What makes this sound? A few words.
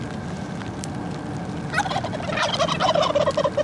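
wild turkey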